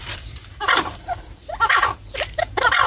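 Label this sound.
animal call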